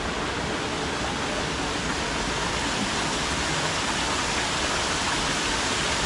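A creek cascading over rocks at a small waterfall: a steady rush of water.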